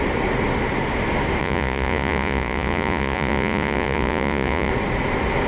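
Steady rush of air around the cockpit and canopy of a PW-6U glider in unpowered gliding flight. This is the airflow noise that glider pilots listen to as an airspeed cue: it gets louder as the glider speeds up and quieter as it slows.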